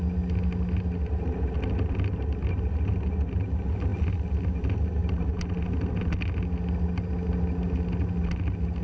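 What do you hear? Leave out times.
Small Honda scooter riding steadily along a road, its engine humming over road and wind rumble picked up by a camera mounted low on the scooter.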